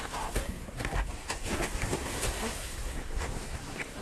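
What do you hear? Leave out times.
Water splashing and rushing around a large bluefin tuna held alongside a boat while it is revived, with many short splashes over a steady low rumble.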